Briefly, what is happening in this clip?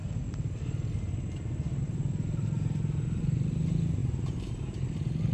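Steady low hum of an engine running, even in level.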